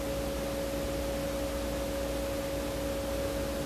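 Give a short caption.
A steady, unchanging hum of two constant tones over faint hiss and low rumble.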